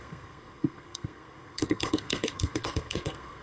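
Computer keyboard being typed on: a few keystrokes at the start, a single one about half a second in, then a quick run of keystrokes from about one and a half seconds in that stops about a second before the end.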